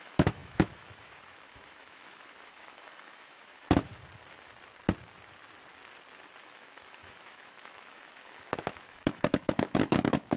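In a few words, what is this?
fireworks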